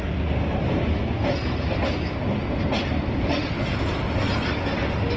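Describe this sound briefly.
Passenger train running across a steel truss railway bridge: a steady wheel rumble with rapid clickety-clack of wheels over the rail joints.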